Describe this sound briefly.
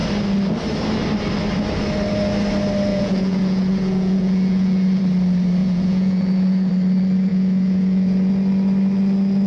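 Racing car's engine running hard at high revs, heard from inside the car.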